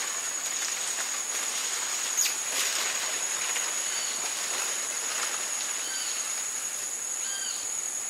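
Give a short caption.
Forest ambience: a steady high-pitched insect drone, with scattered short high chirps and a few brief rustles.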